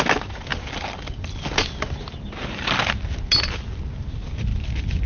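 Gear knocking as it is tossed out of a fabric ground blind onto a pile: three sharp knocks about a second and a half apart, with a brief rustle between the last two. Low wind rumble on the microphone underneath, growing near the end.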